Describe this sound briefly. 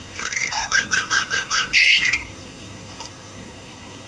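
Caged canary singing.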